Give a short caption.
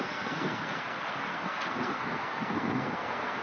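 Steady outdoor rumble and hiss of a distant approaching passenger train, growing slowly louder, with a few faint clicks.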